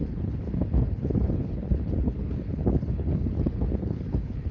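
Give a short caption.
Electric train (JR West 223 series) running at low speed: a low rumble of wheels on rail with irregular clanks, fading over the stretch.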